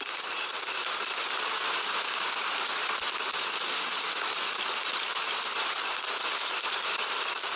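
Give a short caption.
Pickup truck engine idling at about 1,000 rpm, with a fast, even mechanical ticking over it.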